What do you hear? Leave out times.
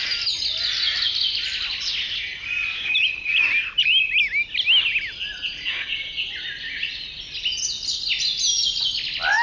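A chorus of birds chirping and singing throughout, many quick high notes overlapping.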